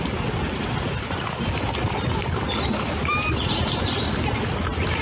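Outdoor ambience: a steady hiss with a few short, high chirps about halfway through.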